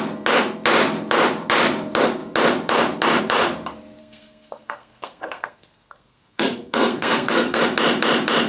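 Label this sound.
hammer and chisel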